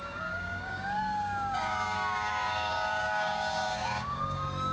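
Fire engine siren wailing in slow rising and falling sweeps as the truck approaches. A long horn blast of about two and a half seconds starts about two seconds in.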